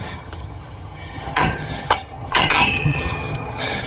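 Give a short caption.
Steel cattle-handling gate and its latch clanking as the gate is worked open.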